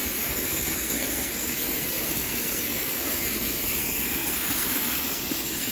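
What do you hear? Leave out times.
Muddy, swollen creek rushing steadily as a constant wash of flowing water, with a couple of brief clicks.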